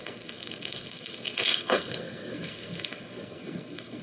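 Flathead screwdriver prying a taped-on skid plate (keel guard) off a kayak hull: irregular crackling and tearing as the double-sided outdoor mounting tape lets go, with two sharp cracks close together about one and a half seconds in.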